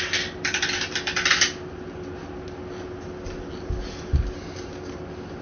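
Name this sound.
marble run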